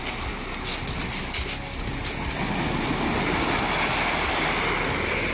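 Sea surf on a pebble beach, with a few sharp clicks in the first couple of seconds, then a wave rushing up the shore and swelling louder about halfway through.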